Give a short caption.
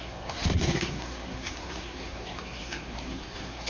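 A small brooding bird flapping its wings as it flies off its nest.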